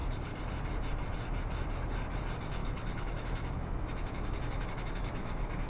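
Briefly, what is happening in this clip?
Graphite shading rubbed back and forth on drawing paper, with a dark drawing pencil and a paper blending stump working the dark cast shadow of a drawing.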